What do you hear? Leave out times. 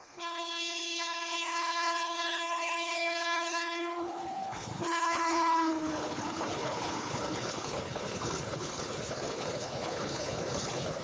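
Indian Railways electric locomotive sounding its horn: a short blast.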